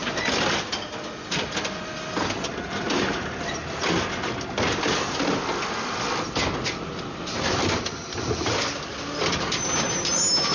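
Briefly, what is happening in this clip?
Automated side-loader garbage truck working its hydraulic lifting arm over its running engine.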